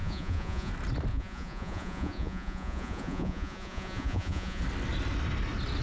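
Riding noise from an ICE Adventure recumbent trike rolling along a tarmac street: a steady low rumble of tyres and wind on the microphone, with irregular small thumps.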